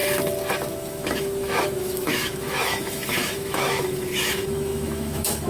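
Metal spatula stirring and scraping around a wok of simmering sauce, in repeated short strokes about every half second.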